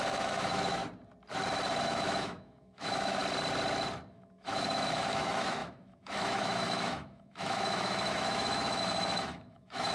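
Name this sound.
drill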